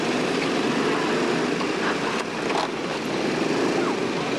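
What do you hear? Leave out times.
Steady low drone of a moving vehicle.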